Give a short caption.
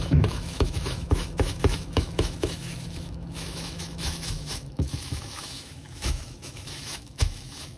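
A plastic spatula scraping and pressing minced garlic flat inside a crinkling plastic bag, with small scrapes and rustles.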